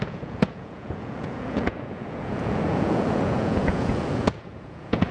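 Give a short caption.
Aerial firework shells bursting in a display.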